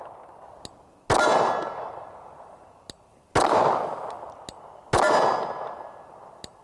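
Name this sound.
pistol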